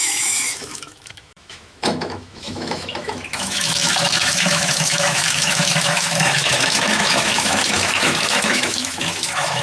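Water running from a faucet on a just-repaired supply line: it comes on suddenly and falls off after about a second, then builds and runs steadily from about three and a half seconds in.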